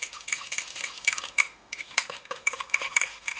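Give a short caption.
A metal teaspoon clinking and scraping against the inside of a ceramic mug as a mug-cake mixture is stirred. A few single clinks come first.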